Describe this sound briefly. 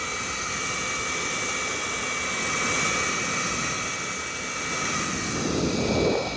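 Blow dryer running steadily, a whine over rushing air, as it blows through a puppy's fur.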